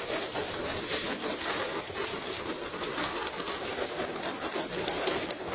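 Steady rumble and rush of a fishing boat under way at sea: engine drone mixed with water and wind noise, with faint clattering.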